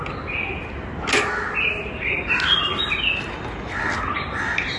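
A sharp metallic click about a second in, then a few lighter clicks, from working a bicycle's rear wheel quick-release and retention clips to free the wheel. Birds call in the background.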